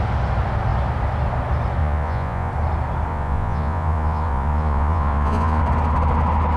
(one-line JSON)
{"title": "Schwäbisch Gmünd, Deutschland - B 29", "date": "2014-05-12 12:15:00", "description": "Bundesstraße (federal highway) near HfG", "latitude": "48.79", "longitude": "9.76", "altitude": "304", "timezone": "Europe/Berlin"}